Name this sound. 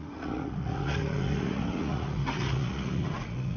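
vehicle engine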